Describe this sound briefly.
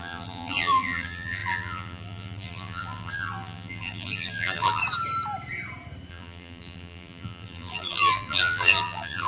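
Black-naped oriole (kepodang) calling: many short whistled and chirping notes that slide in pitch, coming in quick, often overlapping runs throughout.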